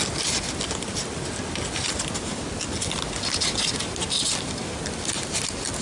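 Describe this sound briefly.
Origami paper rustling and crinkling faintly as fingers fold and crease it, in irregular runs of short crisp crackles.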